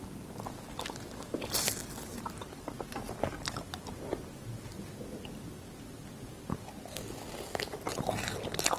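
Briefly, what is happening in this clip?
Close-miked eating of rainbow crepe cake.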